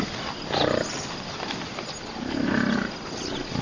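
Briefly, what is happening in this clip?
American bison grunting: about six short, low grunts at irregular intervals.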